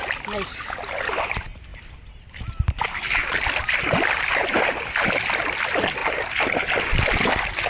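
Shallow rice-paddy water splashing and sloshing as someone wades and handles a bamboo-framed net in it, with a brief quieter gap about one and a half seconds in.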